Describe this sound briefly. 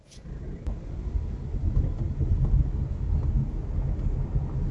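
Low, steady rumble of a car on the move, engine and road noise heard from inside the cabin.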